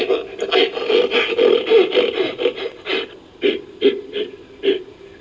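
Made-up Megaladapis creature call mixed from gorilla and bear recordings: a run of short, pulsing grunts, about three a second at first, then spacing out and getting quieter.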